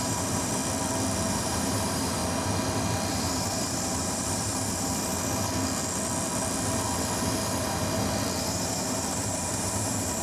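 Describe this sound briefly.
CNC milling machine cutting a graphite electrode with a quarter-inch square end mill, spiralling down around the part's perimeter, while a vacuum hose draws off the graphite dust. The result is a steady hiss with an even whine under it.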